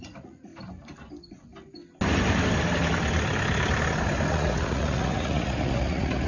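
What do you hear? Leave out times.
A few knocks in a quieter stretch.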